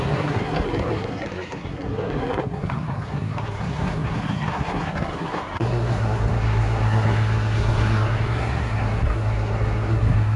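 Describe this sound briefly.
Cars driving on the road with engine drone, tyre and road noise, and wind on the microphone; the drone holds steady notes that step up and down, with swells as the car passes.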